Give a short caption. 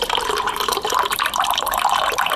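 A short clunk as a thermal coffee carafe is pulled from the coffee maker.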